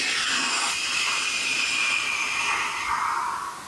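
A long, soft exhale blown out through pursed lips, as when blowing out a candle. It is a breathy rush of air, strongest in the first second, then trailing off and fading away near the end.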